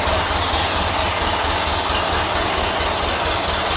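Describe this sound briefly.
Kubota M-series farm tractor's diesel engine running steadily as the tractor moves off slowly, a constant low rumble.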